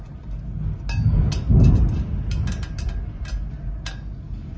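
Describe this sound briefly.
Pliers and a screwdriver clicking and clinking against a gold-plated iron frame while a nut is tightened onto a screw.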